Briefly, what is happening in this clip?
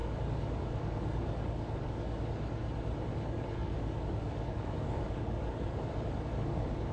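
Steady drone of a semi-truck's engine and tyres heard inside the cab while cruising at highway speed, about 65 mph.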